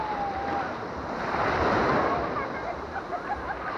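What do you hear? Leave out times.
Small Baltic Sea waves breaking and washing up a sandy shore.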